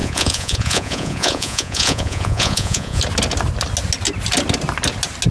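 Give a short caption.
Ratcheting screw jack being worked to lift the front wheel: a run of quick, irregular metallic ratchet clicks.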